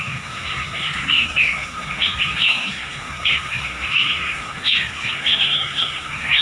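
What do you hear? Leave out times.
Songbirds chirping and twittering continuously in quick, overlapping high notes, with a steady thin tone beneath.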